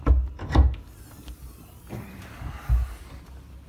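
Two heavy footfalls on the teak stern steps, then the stern lazarette hatch being opened: a second or two of sliding, rubbing noise and a thud as it comes to rest near the end of the third second.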